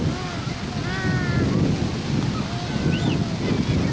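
Wind buffeting the camcorder microphone: a steady low rumble. A few faint, high, wavering calls sound over it.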